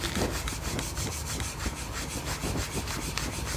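Microfiber cloth rubbing multi-surface cleaner into sticky label residue on the back of a Sony MiniDisc Walkman MZ-N710. It is a faint, quick back-and-forth scrubbing with several strokes a second.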